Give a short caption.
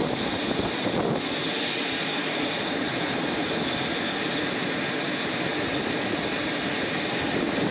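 Steady, loud roar of airport apron ambience: strong gusty wind on the microphone mixed with jet aircraft noise.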